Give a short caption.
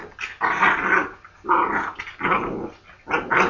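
Doberman and blue nose pit bull puppies growling as they play-fight.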